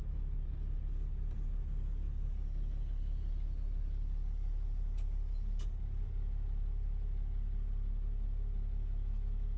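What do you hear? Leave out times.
Plow truck's engine heard from inside the cab.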